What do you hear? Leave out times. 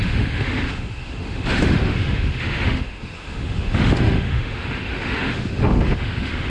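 Mountain bike ride heard from a rider-worn camera: wind buffeting the microphone over tyre rumble on dirt and gravel, with the bike rattling and several sharp knocks along the way.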